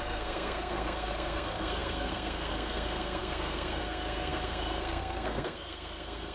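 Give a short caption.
Yale forklift engine running steadily while it hoists a semi's charge air cooler out on a strap.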